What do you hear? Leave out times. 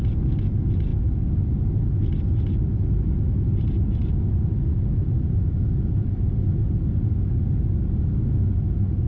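Steady low roar of a Boeing 747-8's GE GEnx turbofans and the airflow, heard inside the cabin during the climb after takeoff.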